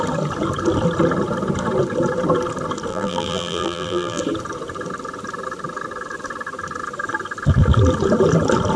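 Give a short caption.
Scuba diver breathing through a regulator, heard underwater.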